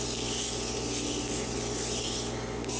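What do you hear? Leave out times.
Hands rubbing styling cream between the palms and working it through wet curly hair: soft rubbing and swishing in two stretches, over a steady low hum.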